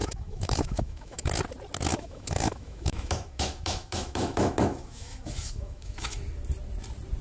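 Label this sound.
hammer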